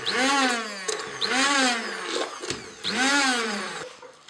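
Hand-held immersion (stick) blender running in a steel saucepan of banana batter. Its motor whine swings up and down in pitch over and over, a little faster than once a second, as it churns the mix. It cuts off near the end.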